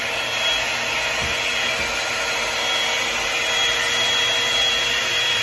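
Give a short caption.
Revlon One-Step hot-air brush running steadily on its fan and heater: a constant rush of blown air with a thin, high whine from the motor.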